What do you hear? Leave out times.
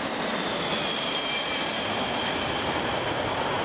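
Twin-engine jet airliner on final approach passing low overhead.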